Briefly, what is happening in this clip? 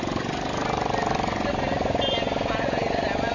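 Auto-rickshaw engine idling with a fast, even chugging beat, with people's voices over it.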